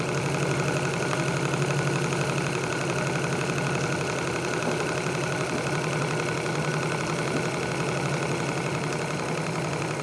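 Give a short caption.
Hand-built Graham TVR1A twin-cylinder vertical model steam engine running steadily on steam at a fast, even beat, on its first steam run.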